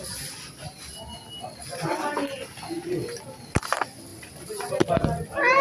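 Indistinct voices of people over a faint steady hiss, with two sharp clicks in the second half and a rising exclamation near the end.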